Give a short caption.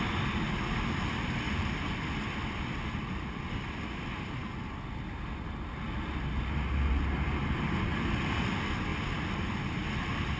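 Airflow rushing over the microphone of a camera worn by a paraglider in flight, a steady low rumbling buffet that swells and eases in gusts.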